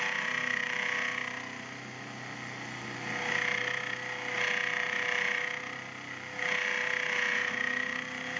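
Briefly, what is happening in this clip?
Home-built mini milling machine driven by an Emco Unimat SL universal brushed motor on its slowest belt speed, an end mill cutting a slot in a thin metal plate. The motor runs with a steady hum under a cutting noise that drops off and comes back several times as the table is fed back and forth. There is a little chatter, which the owner puts down to table adjusting screws that need tightening.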